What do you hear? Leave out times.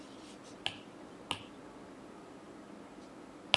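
A stylus tapping on a tablet screen while writing: about five sharp, unevenly spaced clicks with little sound between them.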